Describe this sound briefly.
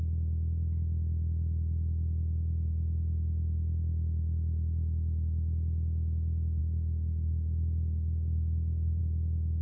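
2020 Subaru Outback 2.5i's flat-four engine idling through a Nameless 5-inch muffler-delete exhaust after a cold start.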